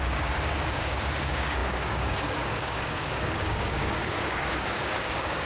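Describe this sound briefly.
Pork and pig liver stew boiling hard in a frying pan on a gas stove, a steady bubbling hiss over a continuous low rumble.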